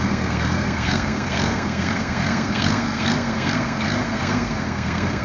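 Early-1940s Hercules ZXB four-cylinder flathead engine idling at a turned-down speed, running steadily with a light tick about three times a second. It is not running right, which the owner puts down to a faulty carburetor.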